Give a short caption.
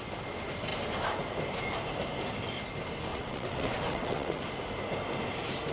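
Freight train's container wagons rolling past on a curve: a steady rumble of wheels over the rails.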